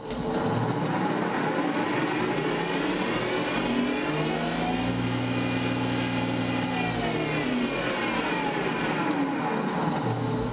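Powermatic jointer's three-phase motor and cutterhead, run from a Teco FM50 variable frequency drive. A click of the switch starts it, its pitch rises slowly over several seconds as the drive ramps up to 60 Hz, it runs steady at full speed, then its pitch falls over the last few seconds as the drive's controlled ramp slows it down.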